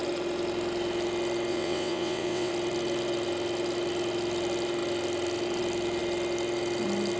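Longarm quilting machine stitching continuously, a steady mechanical hum with one constant tone as the needle runs.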